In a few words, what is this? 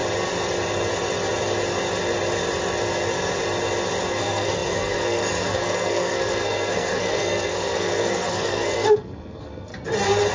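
oil pump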